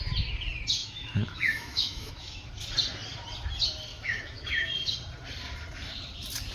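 Small birds chirping: short, high chirps, each falling in pitch, repeated irregularly about twice a second.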